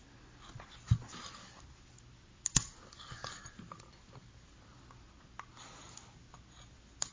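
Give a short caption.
Plastic wrapping being picked at, torn and crumpled off a tin by hand.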